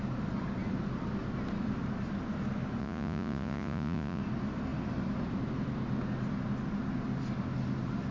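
Steady, loud mechanical hum of refrigeration equipment, with a few faint clicks of eggs being set into molded-pulp egg cartons.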